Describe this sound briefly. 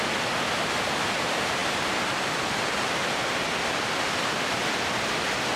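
Merced River whitewater running high with spring snowmelt, a loud, steady rush of tumbling water.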